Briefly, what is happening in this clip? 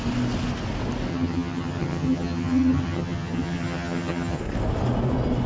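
A vehicle's engine running under load, with steady wind and road noise from the moving vehicle. The engine pitch shifts slightly a few times.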